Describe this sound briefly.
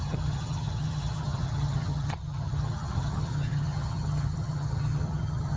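Steady low hum of a running machine, with a few faint clicks.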